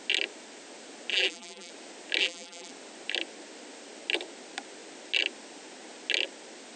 Sound effects > Other mechanisms, engines, machines
Its an old Jura wall clock from the 1970s. Made in Switzerland. Heirloom from grandfather.
anxiety, Clock, tac, tic, Ticking, time, wall-clock